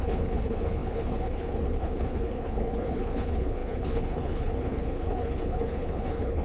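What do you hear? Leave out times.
Mercedes-Benz Citaro C2 G articulated city bus's diesel engine idling at a standstill.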